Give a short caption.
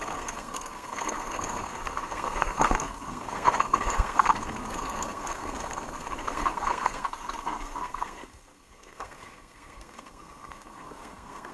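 Haibike Sduro mountain bike rolling fast downhill over a rough forest dirt trail: steady tyre and rattling bike noise with sharp knocks over bumps.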